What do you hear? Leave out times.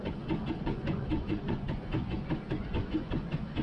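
The 15-inch gauge steam locomotive River Irt under way.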